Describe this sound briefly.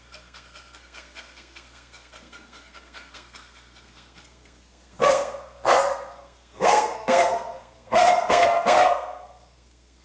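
A man imitating a dog with his voice: quiet, quick panting.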